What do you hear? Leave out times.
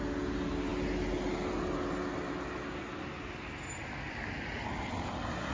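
Road traffic on a city street: a steady rush of passing cars' tyres and engines.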